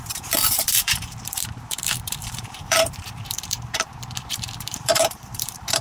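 Handling and screwing a plastic Look Keo cleat onto a cycling shoe sole: irregular small clicks, clinks and scrapes of a screwdriver, metal cleat screws and washers against the cleat. A longer scrape comes about half a second to a second in, and two sharper knocks about three and five seconds in.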